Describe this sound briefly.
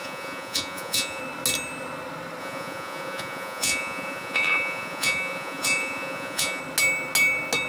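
Blacksmith's hammer striking hot iron on an anvil: irregular blows.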